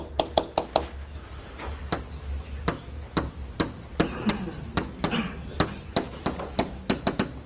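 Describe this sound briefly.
Chalk tapping and clicking against a blackboard during writing.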